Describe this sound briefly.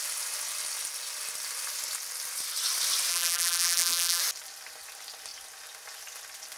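Marinated basa fillets sizzling as they fry in hot oil in a frying pan.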